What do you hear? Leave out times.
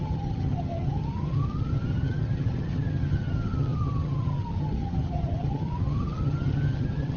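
Emergency vehicle's wail siren running code 3, heard from inside its cab.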